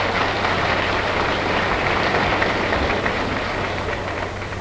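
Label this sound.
applause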